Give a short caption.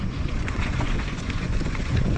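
Mountain bike ridden along a dirt trail: wind buffeting the action camera's microphone in uneven gusts, over tyre noise and frequent small rattles and knocks from the bike on the rough ground.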